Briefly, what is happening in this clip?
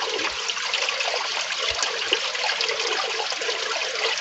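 Water sloshing and trickling as a gold pan is swirled under shallow muddy water to wash out sediment.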